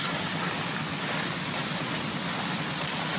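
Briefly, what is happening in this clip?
Taro sticks deep-frying in hot oil in a wok: a steady sizzling hiss.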